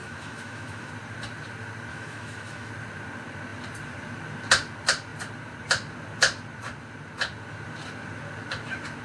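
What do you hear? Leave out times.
Kitchen utensils and dishes clinking and knocking now and then, about twenty short sharp clicks at irregular intervals, over a steady hum.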